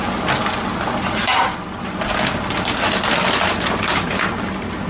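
Beaten eggs sizzling and crackling in a hot skillet on an electric stove, with a short clatter about one and a half seconds in.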